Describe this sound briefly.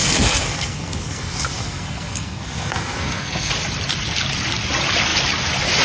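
Shallow sea water lapping against the hull of a moored outrigger boat, with wind rumbling on the microphone.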